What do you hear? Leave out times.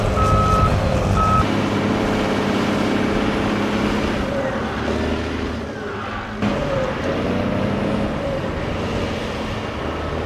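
Diesel engines of armored tracked bulldozers running as they push sand.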